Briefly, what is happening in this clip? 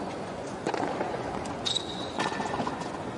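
Tennis ball struck back and forth in a rally.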